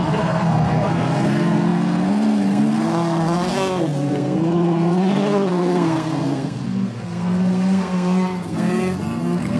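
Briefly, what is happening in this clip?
Several bilcross racing cars' engines revving hard at once, their notes rising and falling through gear changes as the pack drives flat out around the track.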